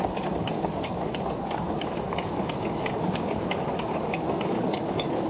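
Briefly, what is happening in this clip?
Miniature steam locomotive hissing steam.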